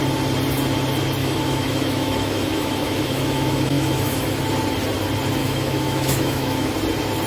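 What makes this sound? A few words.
machine hum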